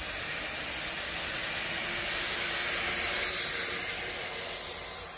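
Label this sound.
train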